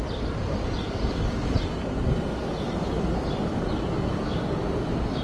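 City street ambience: a steady low rumble of traffic, with a small bird chirping over and over, short high chirps about twice a second.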